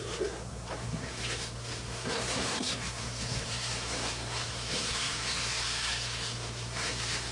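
A brad nailer fires once, a single sharp crack about two and a half seconds in, right after a few knocks of the tool and board being set in place. A low steady hum lies underneath.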